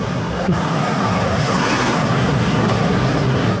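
Street traffic noise with a steady low hum. A vehicle passes, swelling to its loudest about two seconds in and then dropping off sharply.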